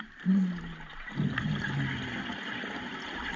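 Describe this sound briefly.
Scuba diver breathing underwater through a regulator: a rush of exhaled bubbles.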